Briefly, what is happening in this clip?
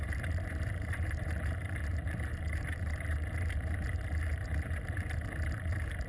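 Steady wind rush buffeting a bicycle-mounted GoPro's microphone while riding on a paved road, mostly a deep rumble that stays even throughout.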